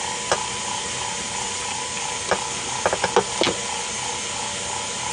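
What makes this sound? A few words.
clicks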